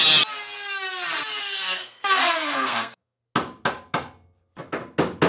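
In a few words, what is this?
grinder and hammer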